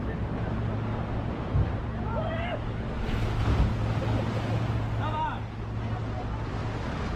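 Steady rush of water flowing down an open water slide into its splash pool, with wind on the microphone and a low hum that stops near the end. Two brief high voices call out, about a third and two-thirds of the way through.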